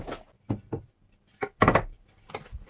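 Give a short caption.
Handling noises: a series of irregular short knocks, scrapes and rustles.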